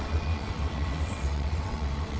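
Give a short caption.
Freight train of autorack cars rolling past, with a steady low rumble of steel wheels on the rails.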